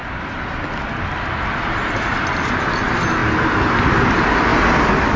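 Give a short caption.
A car moving along the street.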